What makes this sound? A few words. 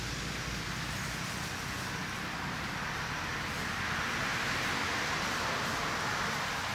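vehicle engine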